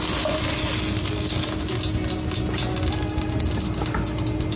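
Oil sizzling in a nonstick frying pan as lightly fried, turmeric-coated rui fish pieces are lifted out with a wooden spatula, with a few sharp clicks of the spatula against the pan. The sizzle thins in the second half once the pan is empty.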